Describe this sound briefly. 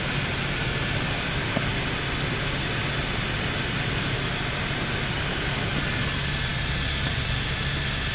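Helicopter in flight heard from inside the cabin: a steady low drone of rotor and engine with a thin high whine above it.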